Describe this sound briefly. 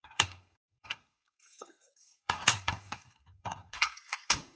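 Metal taiyaki mold knocking and clicking against a portable gas stove's grate and its own hinged halves as it is handled.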